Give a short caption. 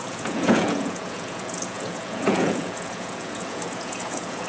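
Kitchen tap running steadily into a sink as bee balm leaves are rinsed under the stream, with a handful of short, louder knocks or splashes scattered through.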